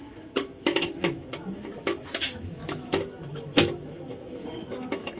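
Irregular light clicks and knocks of small metal parts and a hand tool being handled while fitting a room heater's element wiring, with a sharper knock about three and a half seconds in.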